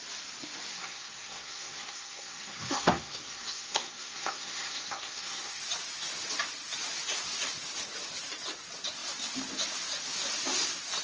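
Tamworth pigs rooting and shuffling in straw and hay, a steady crackling rustle with many small clicks, and one loud sudden thump about three seconds in.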